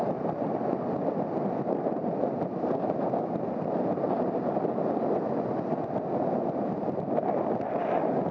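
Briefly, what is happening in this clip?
Riding noise from a Honda CBR250R at speed: a steady rush of wind over the microphone, with a few brief sharper sounds on top.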